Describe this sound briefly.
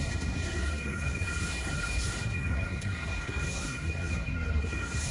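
Freight train's autorack cars rolling steadily past a grade crossing: a continuous low rumble of wheels on the rails, with the crossing signal's bell ringing steady high tones over it.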